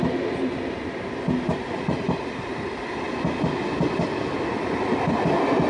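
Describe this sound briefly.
Electric-hauled passenger train accelerating.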